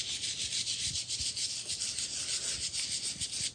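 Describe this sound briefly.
Round stencil brush scrubbed quickly over a plastic stencil, working white paint onto paper.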